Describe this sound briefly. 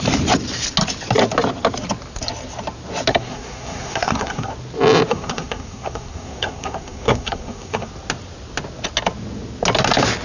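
Small plastic clicks and rattles as a metal pick and gloved hands work the locking tabs of a fuel pump relay in the under-dash relay box.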